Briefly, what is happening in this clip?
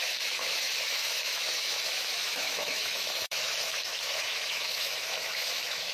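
Pieces of food frying in hot oil in a wok: a steady sizzling hiss.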